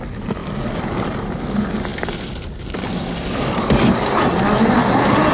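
1/10-scale RC crawler's brushed 540 motor and drivetrain whirring with a wavering pitch as the throttle varies, with a sharp knock about four seconds in and the sound growing louder toward the end.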